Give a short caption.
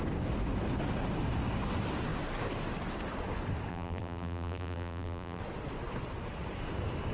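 Small sea waves breaking and washing up a sandy beach, the surf swelling and easing, with wind rumbling on the microphone.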